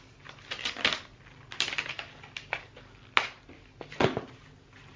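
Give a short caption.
Clear plastic packaging crinkling and rustling as it is pulled open by hand.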